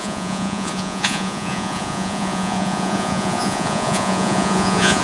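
Comeng electric suburban train arriving at a station platform: a steady low hum over running noise, growing louder as it comes in, with a few faint clicks.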